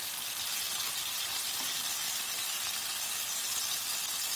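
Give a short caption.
Soy sauce mixture with chicken thighs and spinach sizzling steadily as it reduces in a stone-effect nonstick frying pan.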